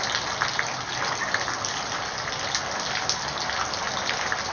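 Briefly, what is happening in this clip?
Steady light rain falling.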